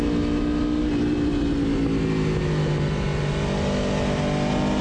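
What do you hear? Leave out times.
Aprilia RSV4 Factory's 1099 cc V4 engine pulling through the gears, its pitch climbing and dropping several times.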